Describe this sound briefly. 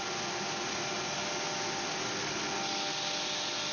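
Hammer mill running and grinding furniture wood waste: a loud, steady grinding noise over a constant machine hum.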